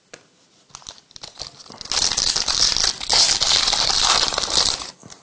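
A foil trading-card pack (2021-22 Panini Recon basketball) being torn open by hand: a few faint handling ticks, then about three seconds of crinkling and tearing of the wrapper starting about two seconds in.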